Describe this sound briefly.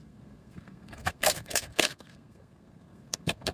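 Slime being pressed and squeezed by hand, making dense runs of small crackles and pops.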